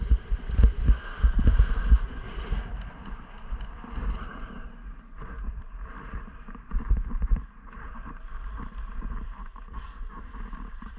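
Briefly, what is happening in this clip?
Skis scraping and chattering over hard, wind-crusted snow while skiing downhill, with wind buffeting a body-worn camera microphone as a low rumble.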